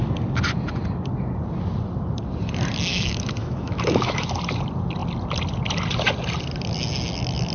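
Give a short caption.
Spinning reel being cranked in short spells and clicks of the reel as a hooked trout is played, over a steady low rumble.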